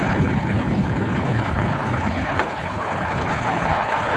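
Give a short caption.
Heavy lorry's diesel engine running at low speed under load as it hauls a laden low-loader slowly round a tight bend.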